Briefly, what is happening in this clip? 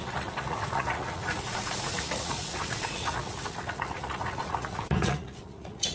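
A pot of stew bubbling at a simmer, a dense patter of small pops, while it is stirred with a wooden spoon.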